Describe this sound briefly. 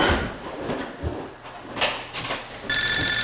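Telephone ringing.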